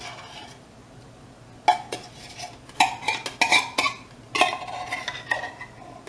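Metal spoon clinking and scraping against a soup can and a stainless steel cooking pot while scooping out condensed soup. A quiet start, then scattered clinks beginning about one and a half seconds in, with a busier run of them around the middle.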